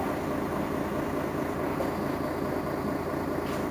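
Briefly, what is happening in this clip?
Mercedes-Benz Citaro Facelift city bus's rear-mounted diesel engine idling steadily at a stop.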